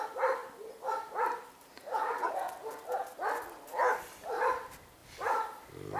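Dog giving about a dozen short, pitched barks and yelps in quick succession, an excited greeting between the mother dog and her puppies.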